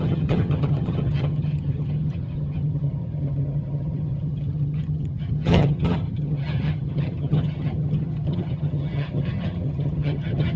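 Car cabin noise while driving: a steady low rumble of engine and road, with a brief louder noise about five seconds in.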